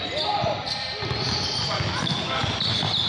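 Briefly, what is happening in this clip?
Indoor basketball game on a hardwood court: the ball bouncing on the floor, short high squeaks, and players' voices calling out, echoing in a large gym.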